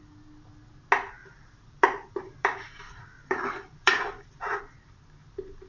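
Wooden spatula scraping and knocking against a non-stick frying pan while garlic and ginger paste is stirred in a little oil: about nine sharp strokes at an uneven pace.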